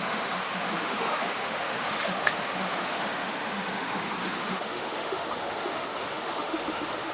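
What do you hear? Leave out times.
Shallow creek water running over rocks in a steady rush.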